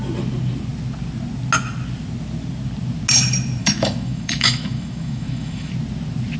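A handful of light, sharp clinks of altar vessels, a metal chalice and glass cruets touched together while the wine and water are readied. The loudest clink comes about halfway through.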